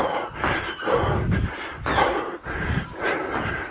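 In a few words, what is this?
breathing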